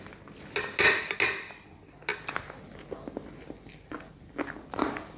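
Close-up eating sounds of pancit canton noodles: wet mouth smacks and chewing, loudest in a quick cluster about half a second in, with scattered small clicks and ticks afterwards.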